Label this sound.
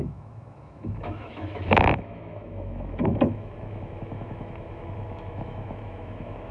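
car engine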